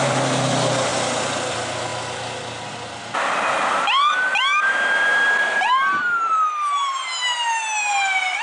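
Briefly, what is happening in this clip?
Emergency-vehicle sirens wailing, several overlapping rising-and-falling sweeps.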